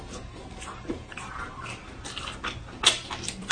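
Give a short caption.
Close-miked chewing of a skewered sausage, a run of irregular wet mouth clicks and smacks.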